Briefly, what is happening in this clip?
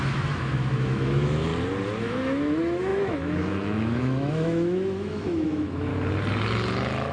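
Sports cars accelerating hard one after another, their engines revving up and dropping in pitch again and again as they shift through the gears.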